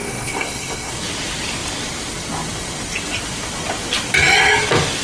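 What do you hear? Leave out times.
Wood fire crackling quietly in an open hearth, with scattered small ticks.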